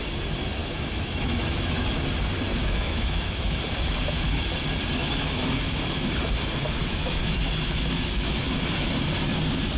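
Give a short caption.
Passenger coaches of an express train hauled by a ČD class 150 electric locomotive rolling past slowly as it departs.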